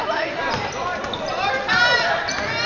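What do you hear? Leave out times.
Basketball game sounds in a reverberant gym: a ball dribbling, sneakers squeaking and players and spectators calling out.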